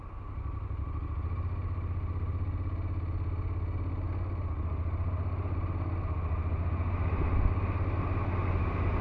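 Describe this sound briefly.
Honda NC750X's parallel-twin engine running as the motorcycle pulls away and gathers speed, with a rushing road noise that builds steadily as it goes faster.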